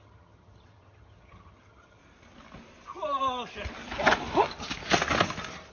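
A mountain bike crash on a dirt trail: after a faint outdoor hush and a short cry, bike and rider hit the ground in a cluster of sharp knocks and clatter over about a second and a half.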